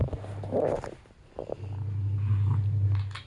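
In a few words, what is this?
toy blocks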